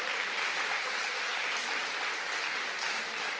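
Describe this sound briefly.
Large audience applauding.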